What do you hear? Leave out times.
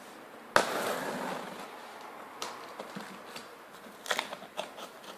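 Cardboard TV carton being handled and opened by hand: packing tape and cardboard tearing and scraping, with scattered sharp knocks.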